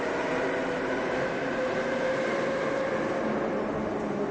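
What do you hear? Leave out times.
Moscow Metro train pulling into the station and slowing: a whine of several steady tones over the rumble of the wheels on the rails.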